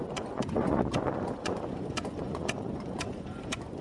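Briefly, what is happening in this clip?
Vintage stationary engine running, with a steady, rapid beat of sharp exhaust knocks, and people talking in the background.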